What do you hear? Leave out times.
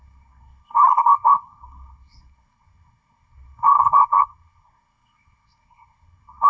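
Local-strain zebra dove (perkutut) singing.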